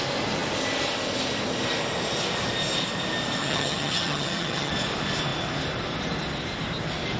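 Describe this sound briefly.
Boeing 747-400's four turbofan engines at takeoff thrust as the jet takes off and climbs out.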